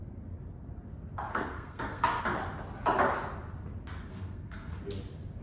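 Table tennis ball clicking off paddles and the table in a rally: a quick run of sharp clicks starts about a second in, followed by a few more spaced-out clicks.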